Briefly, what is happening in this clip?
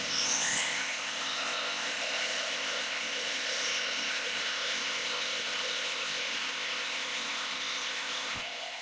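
Small Tesla turbine with a 3-inch rotor driven by a rushing jet of steam. A high whine rises steeply as the rotor spins up and holds at a very high pitch.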